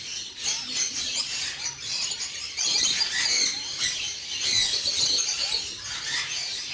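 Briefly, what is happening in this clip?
African grey parrot chick giving rapid, high-pitched begging chirps without pause while the adult feeds it.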